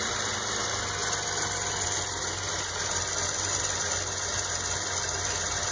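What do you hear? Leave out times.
Datsun 260Z inline-six engine running with a noise that was traced to a bad alternator.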